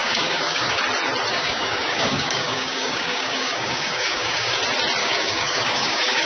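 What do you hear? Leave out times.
Hand-held shower head spraying water into a bathtub.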